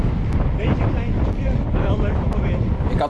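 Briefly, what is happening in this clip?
Wind buffeting the microphone of a handlebar-mounted camera on a road bike ridden at race speed.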